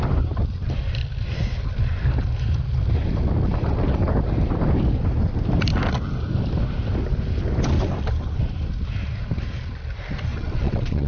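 Wind buffeting an action camera's microphone as a cyclocross bike is ridden over bumpy grass, a steady heavy rumble. Two sharp knocks come about five and a half and seven and a half seconds in.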